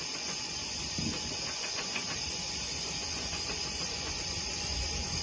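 Steady hissing noise with an uneven low rumble beneath it.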